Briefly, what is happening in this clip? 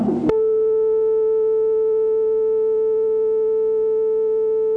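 Videotape line-up test tone with the production slate.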